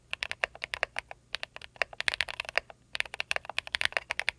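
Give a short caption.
Typing on a custom Baka60 60% mechanical keyboard with Tecsee Porcelain Blue switches lubed with Krytox 205g0, an FR4 half plate, a tempest/tape-modded PCB and PBT keycaps.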